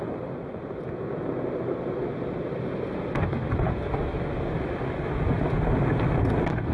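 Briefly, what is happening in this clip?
Fireworks display: many sharp bangs and crackles from bursting shells over a continuous low rumble.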